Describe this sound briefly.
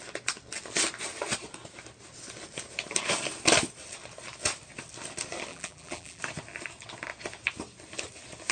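Packaging crinkling and tearing in irregular crackles as a package is unwrapped by hand.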